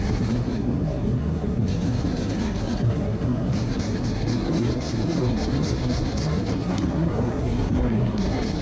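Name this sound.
marker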